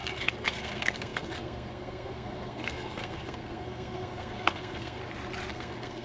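Cardboard advent calendar being handled and a door opened: scattered soft rustles and light clicks, most in the first second and a half, with one sharp tap a little before five seconds in.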